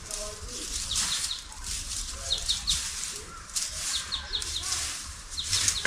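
Dry fallen leaves being swept and gathered off paving, a rustling scratch in irregular strokes. Birds chirp in quick runs of three now and then.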